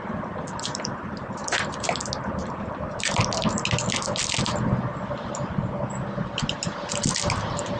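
A dark-eyed junco and a house sparrow pecking and cracking seed on the ground: scattered sharp ticks and crunches, bunched into a quick run about three to four seconds in and another near the end.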